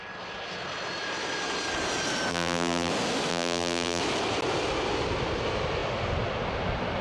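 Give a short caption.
Jet engines of a Boeing 747-400 passing low on landing approach.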